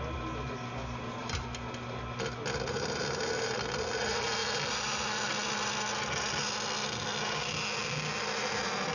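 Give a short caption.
Bandsaw running and cutting through sheet aluminum: a steady motor hum under the hiss and rasp of the blade in the metal.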